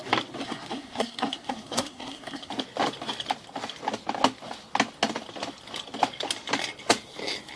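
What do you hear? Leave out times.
Sewer inspection camera push cable being pulled quickly back out of the line, a dense, irregular clatter and rattle over a faint steady hum.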